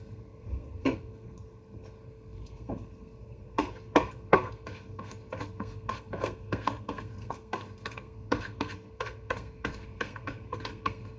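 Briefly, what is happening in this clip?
Plastic rice paddle knocking and scraping against a plastic plate and the rim of an aluminium wok as blended tempe is scraped into the pan.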